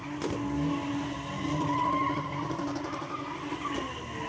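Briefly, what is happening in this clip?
A car engine revved hard and held at high revs while its tyres spin and squeal on the tarmac in a burnout.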